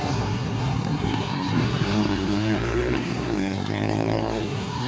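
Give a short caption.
Motocross dirt bike engines revving, their pitch repeatedly rising and falling with each burst of throttle as the bikes race around the track.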